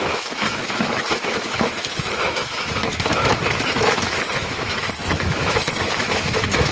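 Mountain bike rattling down rocky singletrack: tyres crunching over dry leaves and loose stones, with many irregular knocks and clatters from the bike as it hits the rocks.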